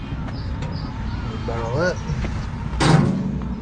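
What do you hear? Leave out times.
Steel wheelbarrow being pushed over concrete: a steady low rumble from its rolling tyre.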